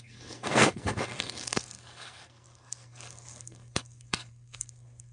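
Rustling and handling noise against bedding and the phone: a loud rustle about a second in, then a few sharp clicks.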